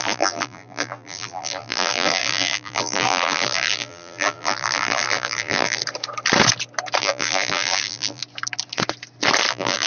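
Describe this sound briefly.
Gold foil wrapper of a trading-card pack being torn open and crumpled by hand: irregular crinkling and crackling that stops and starts.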